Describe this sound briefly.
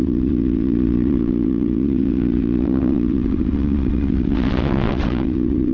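Ducati Streetfighter 1098's L-twin engine running steadily as the motorcycle cruises, heard from on board.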